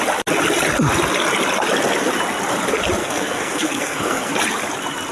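Shallow rocky stream running steadily, with feet stepping and splashing through the water now and then. About a second in there is a brief sound falling in pitch.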